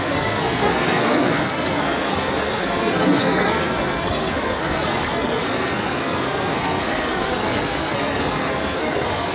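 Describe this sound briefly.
Floodwater rushing through a street: a steady, even rush of fast-flowing water.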